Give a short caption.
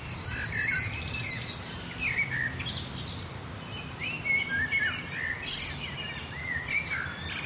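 A chorus of small birds chirping and twittering, many short quick calls overlapping.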